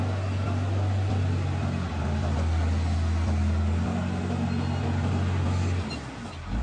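Wheel loader's diesel engine running steadily as the machine drives back to the soil pile and into it, with a brief dip in level about six seconds in.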